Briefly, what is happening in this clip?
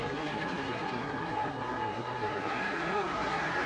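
Dense, continuous battle din of anti-aircraft gunfire, explosions and aircraft engines during an air attack on a carrier, with sustained pitched tones coming and going over it.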